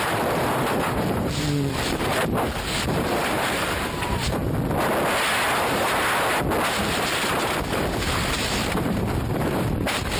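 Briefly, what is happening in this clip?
Loud, steady wind noise buffeting the camera's microphone in skydiving freefall.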